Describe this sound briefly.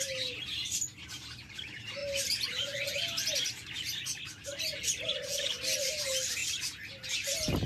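A flock of caged budgerigars chattering and chirping without a break.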